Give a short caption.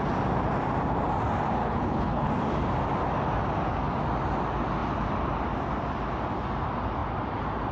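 Distant vehicle traffic noise.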